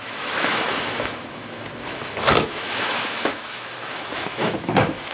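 Handling noises with two sharp clicks about two and a half seconds apart, as a mains plug is pulled out of a DIN-rail-mounted Schuko socket.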